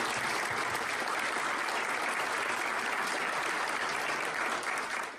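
Audience applauding steadily, easing a little near the end and then cutting off suddenly.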